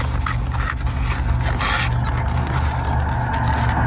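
Foam takeout containers being shifted and pulled out of a cardboard box, scraping and rustling, with one sharp click about half a second in.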